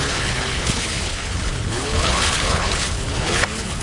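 Polaris snowmobile engine running close by, its pitch rising and falling repeatedly as the throttle is worked through the turns, over a heavy low rumble.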